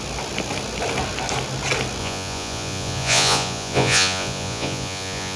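A metal spoon stirring thick batter in a ceramic bowl: faint scrapes and wet slaps, with two louder scrapes a little past the middle.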